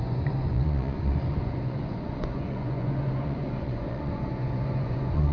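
Steady low electrical hum over a soft rumble and hiss, as from the aquarium's filter or pump running.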